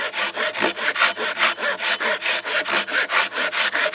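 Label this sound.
hand saw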